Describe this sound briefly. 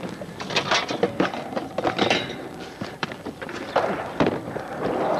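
Camcorder handling noise: the microphone knocking and rubbing against a jacket as the camera is carried on the move, a string of irregular thuds and clicks.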